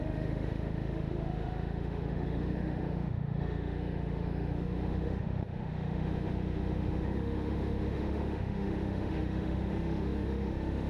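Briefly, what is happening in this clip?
Go-kart engine heard from onboard, running hard under throttle.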